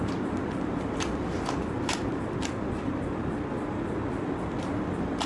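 A plastic 3x3 Rubik's cube being turned by hand, its layers clicking and clacking as they rotate. The sharp clicks come in a cluster a little after half a second in and once more near the end, over a steady low hum.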